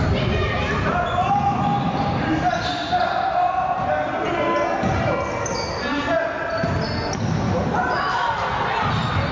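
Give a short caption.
Basketball game in a gymnasium: a ball bouncing on the hardwood court amid indistinct voices of players and spectators, echoing in the large hall.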